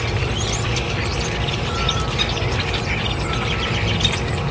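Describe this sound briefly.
A flock of birds chirping together: a steady chorus of many short, high chirps overlapping.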